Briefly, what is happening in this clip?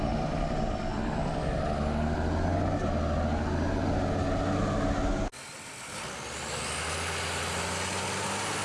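John Deere tractor's diesel engine running steadily, picked up close to its exhaust stack.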